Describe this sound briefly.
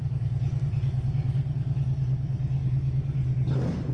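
2007 Harley-Davidson Electra Glide Classic's 1584 cc air-cooled Twin Cam 96 V-twin idling steadily.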